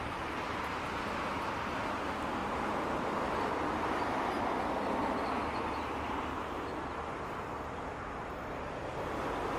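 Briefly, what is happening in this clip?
Mitsubishi F-2 fighter jet engine noise: a steady, loud jet roar.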